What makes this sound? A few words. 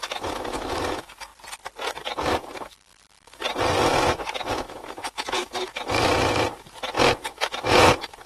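rustling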